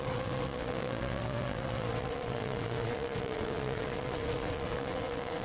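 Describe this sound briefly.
Onboard audio of a radio-controlled FPV aircraft's electric motor, heard as a whine that wavers up and down with throttle over a heavy steady hiss.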